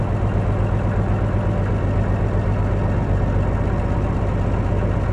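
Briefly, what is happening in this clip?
Massey Ferguson 95X tractor's diesel engine running steadily, a low even drone with no change in speed.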